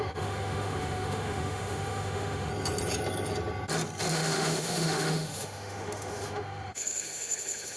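Drill press motor running steadily while a twist drill bores into a steel blank. About three and a half seconds in, a louder, harsher stretch of the bit cutting metal lasts about a second and a half. Near the end the motor hum drops away and a lighter, higher cutting sound with quick ticks follows.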